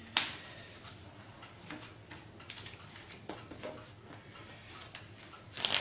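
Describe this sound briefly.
Trading cards and a plastic deck box handled on a tabletop.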